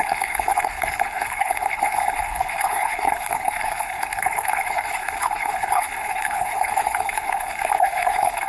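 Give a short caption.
Underwater ambience heard through a GoPro's sealed waterproof housing: a steady, muffled water hiss with many scattered clicks and a few low knocks.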